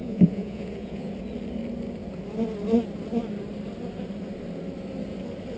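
Honeybees humming steadily over an opened nucleus hive. A sharp knock about half a second in and a few softer knocks around three seconds come from the wooden frames being shifted with a hive tool.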